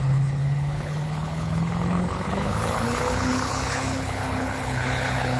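Diesel pickup truck engine at full throttle pulling a weighted sled. The engine note climbs over the first two seconds, then holds steady at a higher pitch, with a high turbo whistle rising above it.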